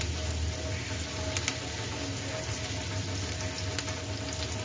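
Chopped onions sizzling steadily in hot oil in an aluminium frying pan as they are stirred with a spoon, with a few light clicks of the spoon against the pan.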